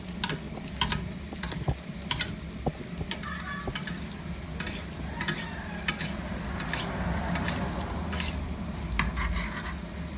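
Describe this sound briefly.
Sfenj dough ring sizzling in a shallow layer of hot oil in a small frying pan, the first fry that makes the dough puff.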